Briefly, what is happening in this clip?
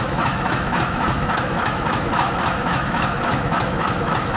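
Mechanical power hammer forging red-hot steel into cultivator shovels. A few separate blows come first.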